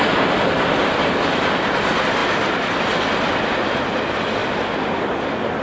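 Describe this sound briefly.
Freight cars of a long train rolling past at speed: a steady rumble and clatter of steel wheels on the rails.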